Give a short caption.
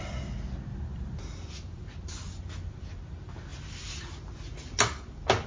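Steel plate being set up in a milling machine vise.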